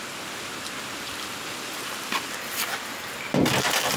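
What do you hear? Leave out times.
A metal serving spoon scraping and clinking against a large pan of scrambled egg and seafood.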